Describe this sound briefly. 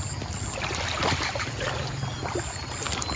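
A small raft being poled along a fast river: a long pole dipped and pushed into the water.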